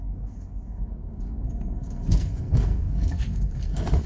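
Low engine and road rumble inside the cabin of a moving car, a Japanese automatic, with a few sharp thumps about halfway through and again near the end.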